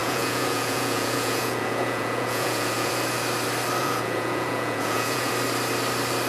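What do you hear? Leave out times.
A 60-grit zirconia belt on a 1x72 belt-grinder conversion of a hydraulic surface grinder, grinding a W2 steel blade over a 5-inch serrated contact wheel.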